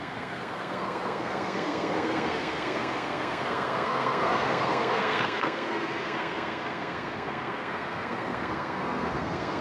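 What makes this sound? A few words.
road traffic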